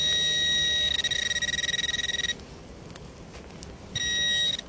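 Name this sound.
metal detector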